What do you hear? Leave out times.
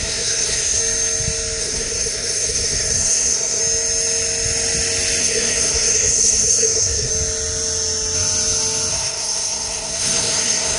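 Blade 450 3D electric RC helicopter in flight: its electric motor and spinning rotor give a steady high-pitched whine, its pitch wavering slightly, over an irregular low rumble.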